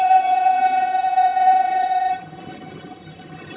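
A man's voice holding one long, high, steady sung note that breaks off a little under two and a half seconds in; after a short breath, a new note begins with an upward scoop at the very end.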